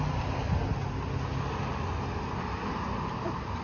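Road traffic going by close at hand: car engines and tyre noise, a steady rumble with a hiss of tyres on the road.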